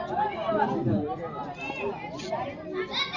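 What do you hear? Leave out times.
Indistinct chatter of several people talking at once in the background.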